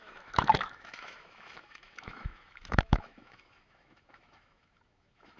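Water splashing as fish thrash in a fishing net drawn up in shallow water, with three loud splashing thuds, about a second, two and a half and three seconds in.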